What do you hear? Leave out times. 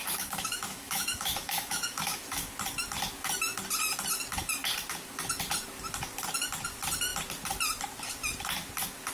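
Dense, irregular clicking, ticking and squeaking of electric guitar strings being handled and wound at the headstock while an Ibanez S520 is re-strung, over a steady low hum.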